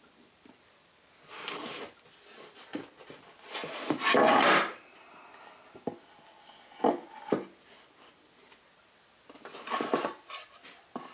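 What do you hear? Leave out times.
Wooden caul boards being set down and shifted over a veneer repair on a workbench: clattering wooden knocks and scraping in several bursts, with dense runs of rapid clicks later on as the press-down is set up.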